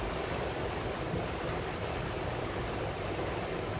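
Heavy rain hitting a car's windshield and roof, heard from inside the moving car as a steady, dense hiss.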